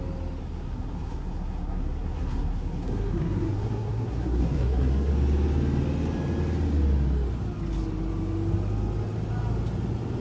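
Volvo B5LH hybrid double-decker bus on the move, heard from inside. The drivetrain's whine climbs in pitch from about three seconds in, with a deeper rumble under it as the bus accelerates, then drops back near the end as it eases off.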